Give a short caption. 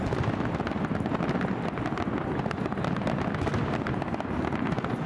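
Aerial fireworks display: a dense, continuous barrage of pops and booms from many shells bursting at once, with no break.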